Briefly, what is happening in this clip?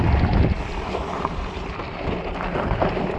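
Rigid mountain bike rolling fast down a dirt singletrack: tyres rumbling over dirt and rocks, with knocks and rattles from bumps, and wind buffeting the action camera's microphone.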